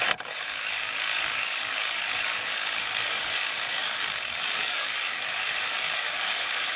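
Power ratchet with a 15 mm socket on a 3/8 drive running steadily for about seven seconds with a high, even whirring hiss, backing out an alternator mounting bolt. A short knock as it starts, and it cuts off abruptly.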